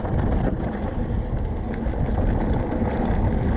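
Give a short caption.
Enduro mountain bike descending loose, rocky singletrack: tyres crunching over dirt and stones and the bike rattling over bumps, under a steady rumble of wind on the microphone.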